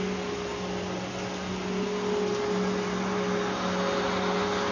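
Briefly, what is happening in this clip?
Riccar Vibrance Classic upright vacuum cleaner running steadily as it is pushed and pulled across carpet: a constant motor hum.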